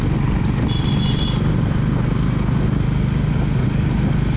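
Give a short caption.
Honda motorcycle engine running steadily at road speed, heard from the rider's seat under a constant rush of wind and road noise.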